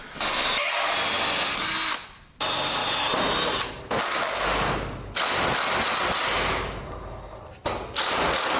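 Power drill running in about five bursts of one to two seconds each with short pauses, working into the sheet-metal garage door and lock bracket to drill holes for sheet metal screws.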